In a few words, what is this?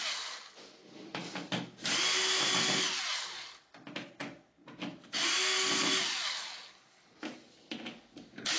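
cordless drill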